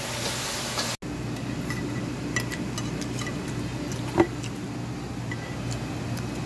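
A wok hisses for about a second. Then metal utensils click and tap against a ceramic plate over a steady low room hum, with one louder clink a little past the middle.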